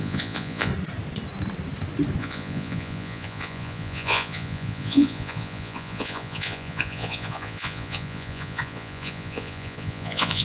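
Close eating and handling sounds: metal tongs clicking against a plastic tray of raw salmon, chewing, and near the end a tube of wasabi sauce being squeezed. Scattered sharp clicks and taps run throughout, the loudest about seven and a half seconds in.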